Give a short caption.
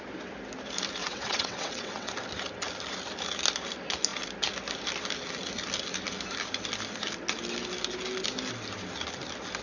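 Cheap ceramic-burr hand coffee grinder being cranked, crushing beans at its finest setting.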